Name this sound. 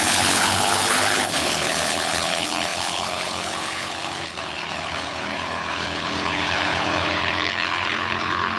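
motorcycle engine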